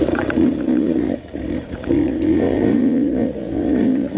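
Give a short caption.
Dirt bike engine at race pace, revving up and falling back again and again as it is worked through the gears, with knocks and clatter from the bike over rough ground.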